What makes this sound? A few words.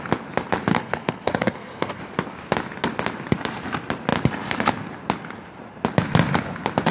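fireworks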